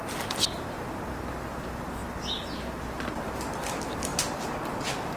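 Duct tape and a paper template being handled and pressed onto a car fender: a few short rustles and taps over a steady background hiss, with one brief bird chirp about two seconds in.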